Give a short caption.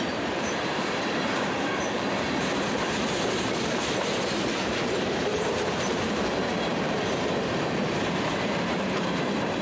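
Freight cars, covered hoppers and tank cars, rolling past close by: a loud, steady noise of steel wheels running on the rails that holds without a break.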